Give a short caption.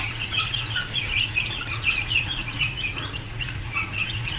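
Many birds chirping in a dense, unbroken chatter over a steady low hum.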